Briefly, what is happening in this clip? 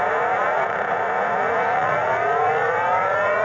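Car audio subwoofers playing a very loud 32 Hz bass tone for a hair trick, heard as a harsh distorted buzz.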